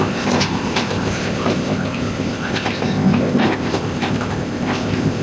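A small park ride train running along its track with a steady rumble, its wheels clacking sharply now and then.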